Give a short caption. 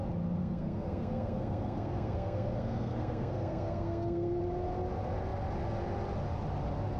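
SN95 Ford Mustang engine heard from inside the cabin while it laps the track, its pitch rising and falling repeatedly as it accelerates, shifts and lifts for corners, over a steady rumble of road and tyre noise.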